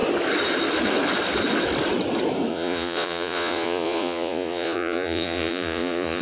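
Fishing reel ratcheting and whirring as a hooked fish is played from a sea cliff, over steady surf and wind on the microphone.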